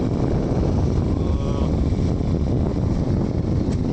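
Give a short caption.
Steady wind rumble on the microphone of a moving motorcycle, with the motorcycle's engine running underneath.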